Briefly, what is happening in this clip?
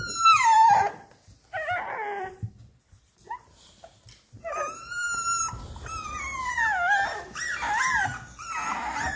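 A litter of boxer puppies whining and squealing in high-pitched calls that slide downward in pitch.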